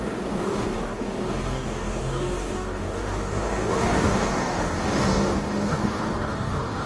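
Car engine and road noise as the car pulls away from traffic lights and gathers speed, with wind rushing over the microphone of a camera mounted outside on the roof. The engine note steps up a few times, and the noise grows louder about halfway through.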